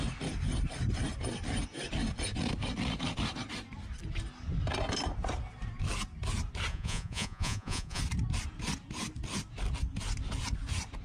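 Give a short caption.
Farrier's rasp filing a horse's hoof, a long run of quick back-and-forth strokes.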